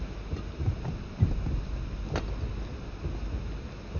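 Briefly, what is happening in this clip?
Badminton rally: sharp smacks of rackets striking the shuttlecock, four in all.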